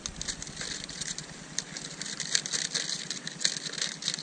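Thin plastic drink bottle rigged as a fishing float, crackling and ticking lightly and irregularly as it and its line are handled.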